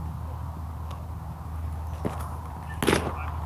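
A single sharp crack about two and a half seconds in: a pitched baseball striking at home plate.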